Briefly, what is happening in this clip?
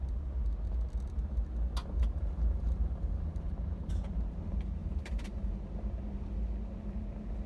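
A vehicle driving on a gravel road, heard from inside the cab: a steady low rumble of tyres and engine with a few sharp clicks of loose gravel.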